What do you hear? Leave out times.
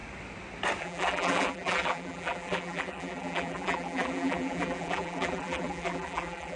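Inkjet printer printing, its print head carriage shuttling back and forth across the page.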